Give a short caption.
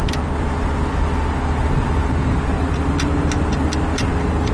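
Steady low machinery hum with several held tones and a low rumble under it. Light metallic clicks from small parts being handled: a couple on their own.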